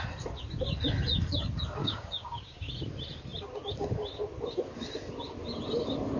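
Muscovy ducklings peeping, a quick run of short high peeps, about three or four a second, over a low rumble.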